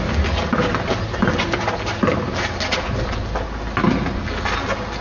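Basketball bouncing on a concrete court, a handful of sharp thuds roughly a second apart, the loudest about three and a half seconds in, with players' footsteps scuffing and running on the court.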